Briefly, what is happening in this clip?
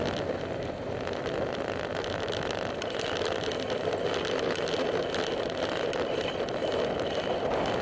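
Steady rushing noise of a bicycle ride on a paved path, wind and tyre noise, with scattered clicks and rattles from the bike.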